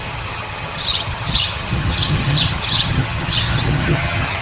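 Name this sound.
wind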